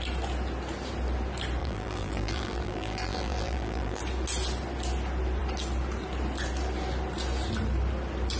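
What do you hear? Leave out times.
Close-miked sounds of eating rice and curry by hand from a stainless steel plate: fingers scraping and tapping the steel, with irregular sharp clicks.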